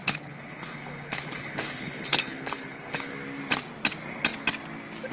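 A string of about ten pistol shots fired in quick succession, spaced irregularly between half a second and a second apart.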